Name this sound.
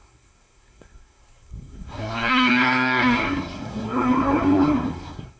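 cow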